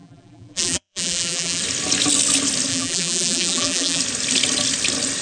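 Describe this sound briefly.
Kitchen tap running, cold water splashing steadily over the freshly steamed sticky rice cake rolls to cool them.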